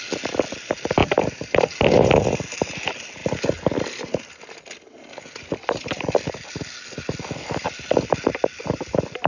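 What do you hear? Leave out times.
Handling noise on a phone's microphone: irregular knocks, taps and rubbing in clusters as the phone is gripped and moved about.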